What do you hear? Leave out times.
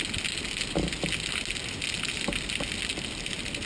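Underwater ambience: a steady, dense crackle of tiny clicks heard through the water, with no single sound standing out.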